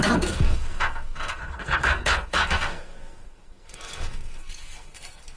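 Clattering knocks and thumps as someone scrambles up in a small ice-fishing shack and grabs an ice rod, followed by quieter clicks and rustling as the spinning reel is worked to bring in a fish.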